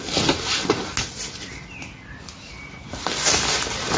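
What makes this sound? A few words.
fabric rustling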